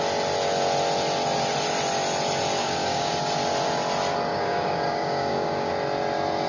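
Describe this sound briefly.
Compressed-air gravity-feed spray gun spraying paint: a steady hiss of air and atomised paint over a steady hum.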